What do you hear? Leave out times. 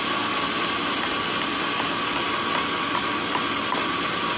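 Band sawmill cutting through a mahogany log: steady saw and motor noise with a thin high whine throughout.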